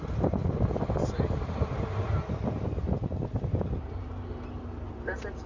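Semi-truck cab at low speed: the diesel engine running underneath, with rattling and clatter through the cab, and a steady hum that comes in about four seconds in.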